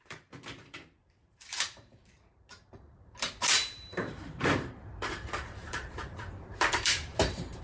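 Clicks and clacks of a rifle being handled by hand, with no shots fired. Faint at first, then louder sharp clacks from about halfway, the loudest near the end.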